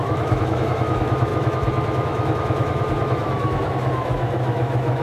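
Singer Fashion Mate 3333 sewing machine running steadily as it stitches the first side of a four-step buttonhole. Its motor whine climbs quickly as it starts, then drifts slightly lower toward the end.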